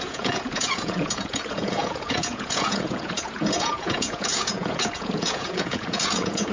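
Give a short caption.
Homemade miniature hand water pump worked by hand: a quick, irregular run of small plastic and metal clicks and knocks from the handle and plunger.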